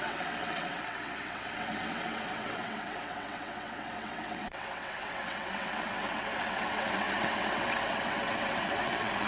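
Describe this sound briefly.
A motor vehicle engine running steadily.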